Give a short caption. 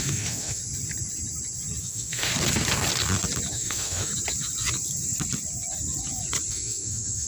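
Steady high-pitched chirring of crickets.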